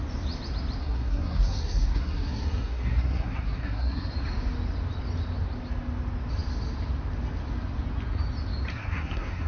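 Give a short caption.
Small birds chirping in short, scattered calls over a steady low outdoor rumble.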